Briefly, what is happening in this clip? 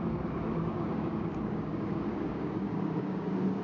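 Alstom NS-16 rubber-tyred metro train pulling into a station and braking to a stop. A rumble and running noise build as it arrives, and the motor whine glides down in pitch as it slows.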